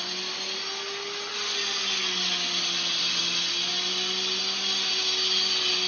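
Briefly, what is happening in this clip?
Handheld electric tile cutter (angle-grinder type) cutting a large glossy floor tile, with a steady whine under a harsh hiss.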